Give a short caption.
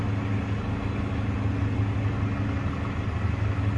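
Steady low drone of a large diesel engine.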